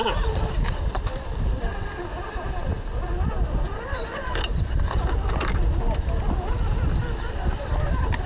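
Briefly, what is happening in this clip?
Electric motor and gearbox of a scale RC rock crawler whining as it crawls over rock, with occasional clicks and knocks from the chassis and tyres. Wind rumbles on the microphone throughout.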